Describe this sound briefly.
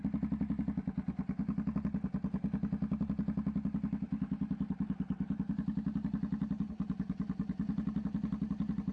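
Honda NX650 Dominator's single-cylinder four-stroke engine running through an SC Project aftermarket silencer. It idles steadily.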